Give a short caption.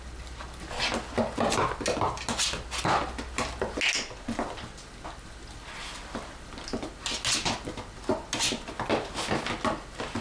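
Italian greyhound's claws and paws clicking on a hard floor and tapping and scrabbling against a wooden cabinet door: an irregular run of sharp clicks and knocks.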